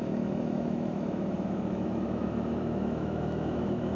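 Scooter engine running steadily at cruising speed, with wind and road noise from riding.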